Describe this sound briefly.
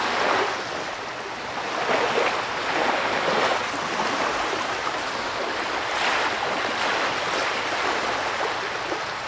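Ocean surf washing onto a beach.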